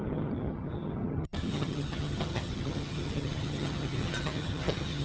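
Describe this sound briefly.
British Rail Class 25 diesel locomotive D7659 running into the shed yard, its Sulzer diesel engine working steadily under the clatter of the wheels on the rails.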